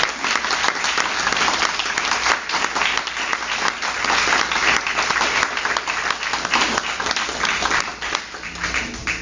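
Audience applauding: many hands clapping in a dense patter that thins out and stops near the end.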